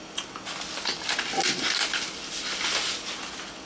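Rustling and light clicks of a vinyl LP and its sleeves being handled. The sounds come in short bursts and are busiest a second or two in.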